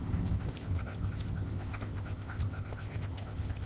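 A pit-bull-type dog panting as it walks, over a steady low rumble, with frequent short clicks throughout.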